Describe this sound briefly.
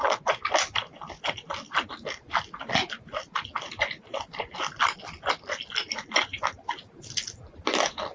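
Close-miked chewing and biting of spicy Thai squid salad: many rapid, crunchy, wet chews in irregular runs, with a few short pauses.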